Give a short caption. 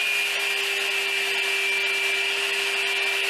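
Paint spray rig running while a bed frame is sprayed: a loud, steady hiss of air with a constant whine underneath.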